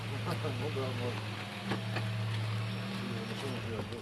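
A car engine idling with a steady low hum. The hum dies away just after the end.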